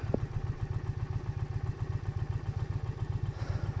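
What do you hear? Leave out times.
Indian Challenger's V-twin engine idling steadily with a low, even pulse.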